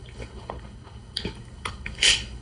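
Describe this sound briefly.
Seafood-boil shellfish shells being cracked and broken apart.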